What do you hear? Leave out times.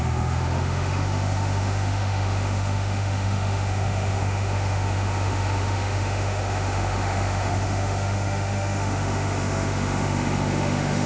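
New Holland 3600-2 tractor's three-cylinder diesel engine running steadily while it pulls a working rotary tiller through dry soil. Its pitch shifts a little now and then.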